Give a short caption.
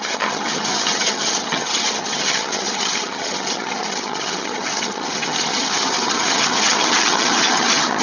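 Handling noise from unwrapping a lens: rustling of a drawstring pouch and crinkling of a clear plastic bag over a steady background hiss.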